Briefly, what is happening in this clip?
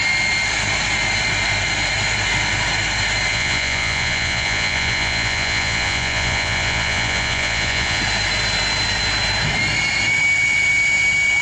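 Jet engine of the Motz jet semi truck running with a steady high whine.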